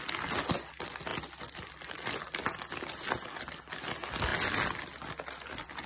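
Fabric rustling and crinkling with small scratchy clicks as a kitten tussles with a hand under a cloth cover, growing louder for a moment about halfway through.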